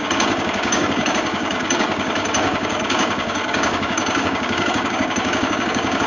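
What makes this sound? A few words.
sawmill engine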